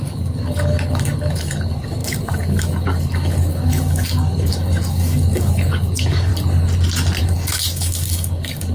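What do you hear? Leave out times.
Close-up eating sounds of khichdi eaten by hand: wet chewing and mouth smacks, small clicks, and fingers squishing soft rice and lentils on a steel plate.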